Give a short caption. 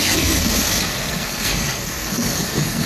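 A dump truck tipping a load of sand down an embankment.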